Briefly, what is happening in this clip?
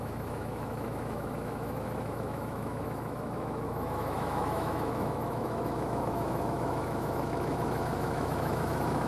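A motor vehicle engine running steadily.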